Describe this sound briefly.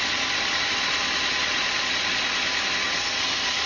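Band sawmill slicing a small-leaf acacia log: the blade and its drive running steadily through the hardwood, a constant mechanical drone with a high whine over it.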